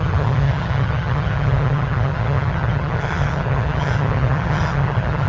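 Steady jet engine rumble from a Boeing 737 MAX 8's CFM LEAP-1B turbofans on departure, with a crow cawing three times in the second half.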